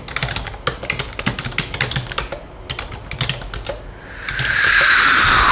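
Fingers typing on a laptop keyboard: a quick, irregular run of key clicks for about four seconds. Then a swelling rush of noise builds and is loudest near the end.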